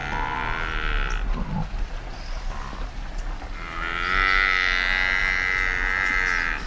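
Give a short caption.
African buffalo bellowing.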